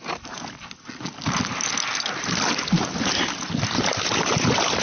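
Wet rustling, dripping and crackling of a fishing net full of crucian carp being handled in a boat, a dense patter of small clicks that grows louder about one and a half seconds in.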